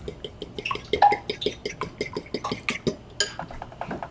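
A fork beating an egg in a white ceramic bowl, the tines clicking against the bowl about six times a second, with one sharper clink a little after three seconds in.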